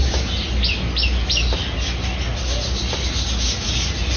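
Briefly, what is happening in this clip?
Small birds chirping.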